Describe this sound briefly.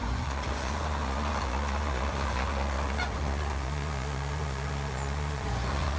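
Komatsu D20P bulldozer's diesel engine working, its pitch rising and falling repeatedly as the load changes, with a few sharp metallic clanks.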